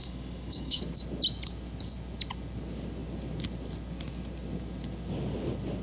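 Whiteboard marker squeaking in short strokes on the board: a quick run of high squeaks and clicks over the first two and a half seconds, then a few fainter ticks.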